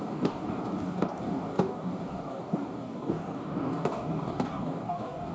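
Railway coaches rolling slowly past, their wheels clicking over the rail joints in regular pairs, about one pair every second and a half, over a steady rumble.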